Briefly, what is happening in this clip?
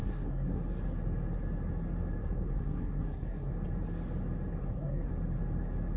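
Steady low hum and rumble inside a parked car's cabin.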